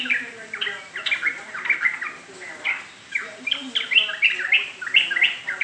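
Caged yellow-vented bulbul (trucukan) singing: clusters of quick, short chirping notes that sweep downward in pitch, with brief pauses between the phrases.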